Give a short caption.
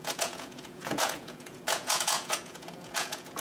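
FII 3x3 speedcube, lubricated with shock oil, clicking rapidly in dense runs as its layers are turned fast one-handed during a timed solve.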